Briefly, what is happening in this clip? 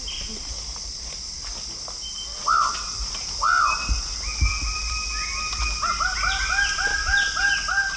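Male lesser birds of paradise calling at a display lek.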